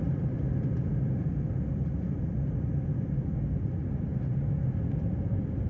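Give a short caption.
Jet airliner's engines at takeoff thrust, heard from inside the passenger cabin: a loud, steady low noise mixed with the rumble of the takeoff roll as the plane accelerates and lifts off.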